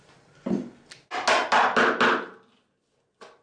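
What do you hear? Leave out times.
Irregular knocks, snaps and scrapes as quarter-round trim is pried and pulled off along the base of a bathtub.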